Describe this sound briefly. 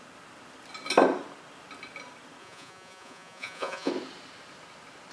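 Scattered clinks and knocks of a bowl and a ceramic plate being handled as salad is moved onto the plate by hand.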